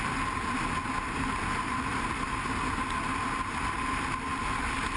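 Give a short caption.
Motorcycle cruising at a steady speed on the open road, heard from a camera mounted on the bike: a constant engine drone under loud, even wind and road noise. It starts abruptly and holds steady throughout.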